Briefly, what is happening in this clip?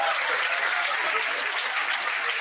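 Stand-up comedy audience applauding in response to a punchline.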